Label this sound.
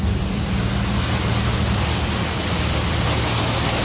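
ship engine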